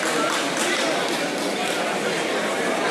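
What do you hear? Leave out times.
Indistinct crowd chatter and voices echoing in a large hall, a steady din throughout.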